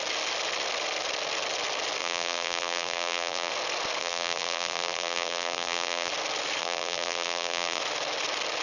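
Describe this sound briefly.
FPV model aircraft's motor and propeller heard from its onboard camera.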